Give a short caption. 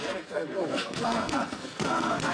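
Boxing gloves striking handheld focus mitts during pad work: several sharp smacks in quick succession, with voices talking through them.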